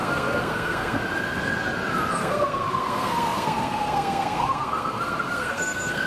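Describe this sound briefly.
Emergency vehicle siren in wail mode over steady city traffic noise.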